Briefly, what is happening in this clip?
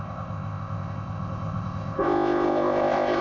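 Freight locomotive's multi-chime air horn on an approaching train. A rising rumble builds.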